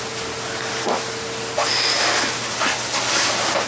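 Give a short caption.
Denim jeans being picked up and turned over by hand: soft fabric rustling with a few light knocks.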